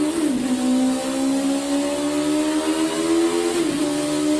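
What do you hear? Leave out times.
BMW S 1000 R inline-four motorcycle engine fitted with a Mivv X-M1 slip-on silencer, accelerating through the gears.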